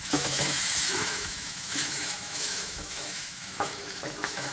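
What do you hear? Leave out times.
Bratwursts sizzling in a frying pan while tongs turn them, with scattered light clicks of the tongs against the pan.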